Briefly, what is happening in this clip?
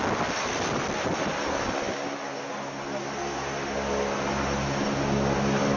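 Propeller engine of a skydiving jump plane running steadily.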